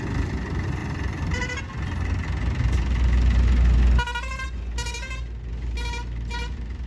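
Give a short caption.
Heavy vehicle engine running with highway traffic passing.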